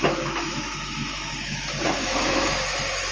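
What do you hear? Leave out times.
JCB 3DX backhoe loader's diesel engine running steadily while its backhoe bucket digs into soil.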